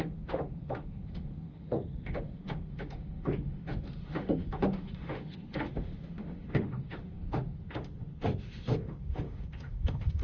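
Small waves slapping irregularly against the hull of an aluminum jon boat, about two to three sharp knocks a second, over a low rumble.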